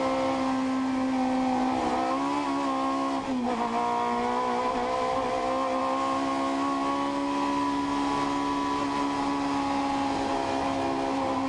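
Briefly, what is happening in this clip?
Fiat 128 Coupé's four-cylinder engine at race revs, heard from inside the cabin.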